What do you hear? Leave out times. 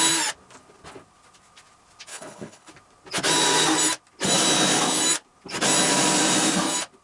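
Handheld power drill working into the carpeted MDF baffle at the edge of the subwoofer cutout.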